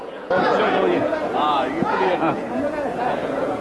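Several voices talking over one another, with the sound jumping suddenly louder about half a second in.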